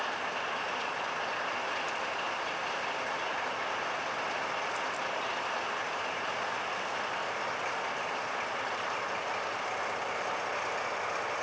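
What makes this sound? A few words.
diesel locomotive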